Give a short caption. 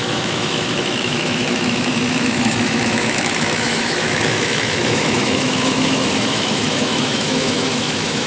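N-scale model train running along the track: a steady whir from its small electric motor and wheels.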